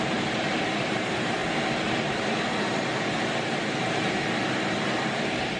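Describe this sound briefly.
Ridgid Pro Pack 4.5-gallon wet/dry shop vac running steadily and loudly, its floor nozzle sucking up sawdust and roofing nails from a concrete floor.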